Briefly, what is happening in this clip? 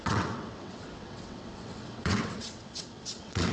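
Basketball bouncing on a concrete court.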